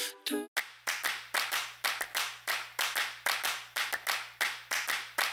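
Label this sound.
hand clapping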